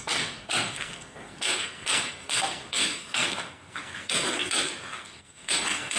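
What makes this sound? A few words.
tapping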